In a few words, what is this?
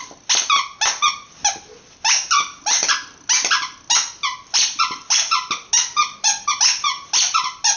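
squeaky toy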